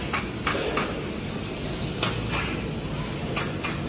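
Steel fabrication workshop noise around robotic welding cells: a steady machine hum and hiss, broken by several sharp, irregular metallic knocks and clanks.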